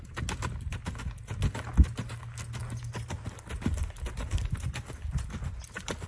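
Hoofbeats of a sorrel mare loping on sand footing: a quick, uneven run of dull thuds, with one louder thump a little over one and a half seconds in.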